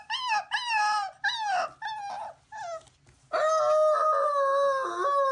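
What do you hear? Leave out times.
Husky puppy howling.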